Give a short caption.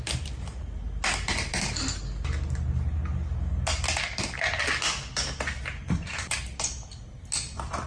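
Light, irregular clicks and rattles of supplement capsules and tablets being dropped into small plastic cups, with plastic bottle caps and snap-on cup lids being handled, in several quick clusters.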